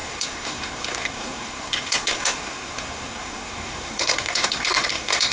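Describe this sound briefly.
Typing on a computer keyboard.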